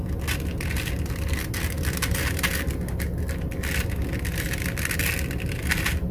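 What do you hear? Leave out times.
Rubik's Void cube being turned by hand: faint, irregular plastic clicks and rattles as its layers rotate, over a steady low hum.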